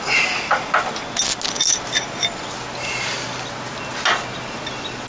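Scattered sharp metallic clinks and taps of hand tools on the steel side-step bracket and frame rail while its bolts are being removed, with the loudest clinks near the end.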